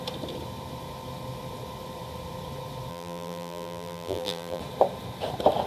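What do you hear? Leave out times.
HP LaserJet CP1025 color laser printer running with a steady mechanical hum and a constant tone.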